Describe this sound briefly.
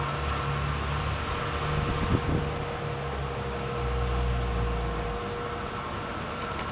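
Steady running of a shop fan.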